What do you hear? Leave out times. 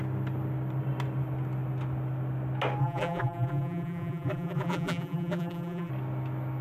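Metallic clicks and clacks from hands handling the sprockets and rollers of an old cinema film projector.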